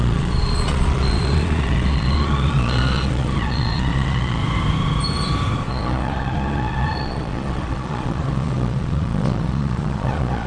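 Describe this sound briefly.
Motorcycle engine running steadily on the move through road traffic.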